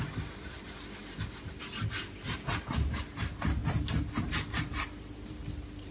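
A paintbrush's bristles scrubbing acrylic paint onto stretched canvas in quick back-and-forth blending strokes, several a second, thinning out near the end.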